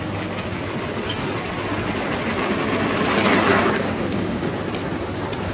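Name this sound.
motorbike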